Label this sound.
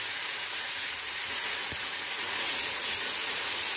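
frying food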